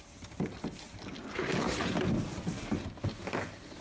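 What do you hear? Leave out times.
A canister steam cleaner being lifted out of its cardboard shipping box: cardboard scraping and rustling against the machine's plastic casing, with knocks as it bumps the box walls.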